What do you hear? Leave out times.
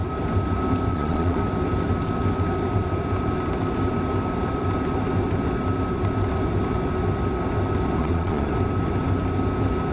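Steady vehicle engine and road noise from a moving vehicle on a highway.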